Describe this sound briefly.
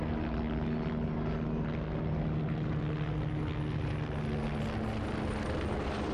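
Swedish Army UH-60M Black Hawk helicopter running: a steady loud drone of rotor and twin turbine engines.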